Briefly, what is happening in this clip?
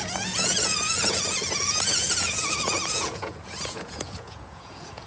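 Everest-10 radio-controlled rock crawler's electric motor and gears whining, rising and falling in pitch as the throttle is worked, with short pauses, while the tyres and chassis scrape over loose stones.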